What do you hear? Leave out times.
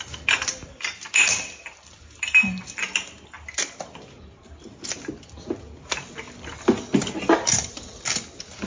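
Scales being scraped off a whole fish with kitchen scissors: irregular rasping strokes and sharp ticks as the scales break loose.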